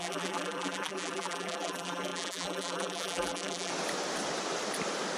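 Steady rush of river water, with two sharp clicks about a second and two seconds in.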